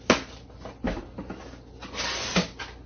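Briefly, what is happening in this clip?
Kitchen items and packaging being handled: a few sharp knocks and clicks.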